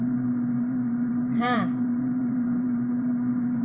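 A steady, even hum of one low pitch, a machine or appliance running. A woman briefly says "ha?" about one and a half seconds in.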